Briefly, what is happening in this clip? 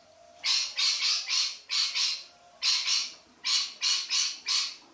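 Rainbow lorikeet screeching in loud, harsh bursts of two or three calls at a time, over and over, which the owner takes as her demand for more cappuccino.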